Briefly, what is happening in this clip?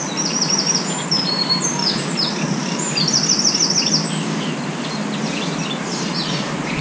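Small birds chirping and trilling over a steady outdoor background hiss.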